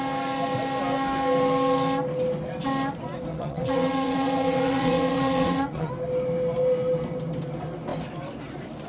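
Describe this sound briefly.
A 1926 Brill interurban trolley running over the rails with a steady rumble and clatter.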